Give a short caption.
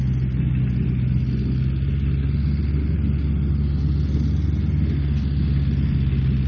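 Tractor engine running steadily at an even speed, a low, constant drone with no changes in pitch.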